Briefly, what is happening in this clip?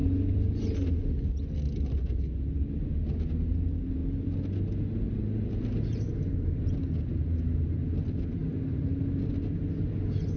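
Car driving, heard from inside the cabin: a steady, heavy low rumble of engine and road.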